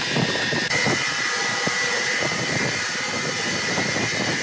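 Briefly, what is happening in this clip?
Large horizontal band sawmill running: a steady machine whine and hum with scattered knocks and clatters.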